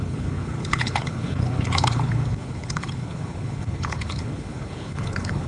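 A metal ladle scooping wet, mashed watermelon pulp from a stone mortar and pouring it into a hollowed watermelon shell: faint squishing and dripping with a few light clicks of the ladle against stone.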